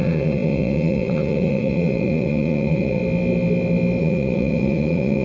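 Room tone: a faint, steady hum with a few unchanging higher tones.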